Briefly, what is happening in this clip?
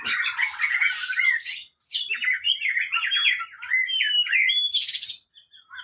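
Caged oriental magpie-robin (kacer) singing.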